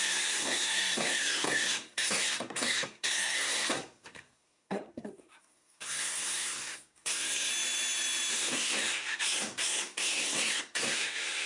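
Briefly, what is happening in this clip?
Cordless drill driving pocket-hole screws through a long driver bit into the wooden spar joint.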